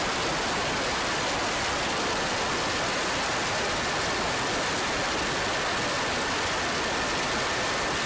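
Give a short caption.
Steady rush of wind noise over a camera mounted on a racing kart at speed, with a faint high steady whine underneath.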